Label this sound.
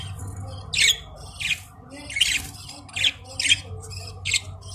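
budgerigar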